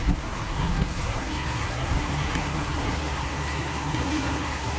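A steady machine hum with a low, even drone throughout, and a couple of faint knocks in the first second.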